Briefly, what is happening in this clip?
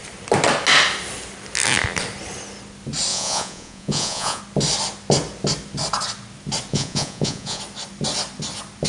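Dry-erase marker writing on a whiteboard: a long run of short, irregular strokes and taps as an equation is written out.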